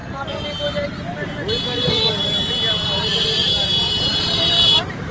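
A vehicle horn sounding in steady blasts: a short one ending just after the start, a faint one about half a second in, then a long loud blast of about three seconds from about one and a half seconds in. A crowd talks underneath.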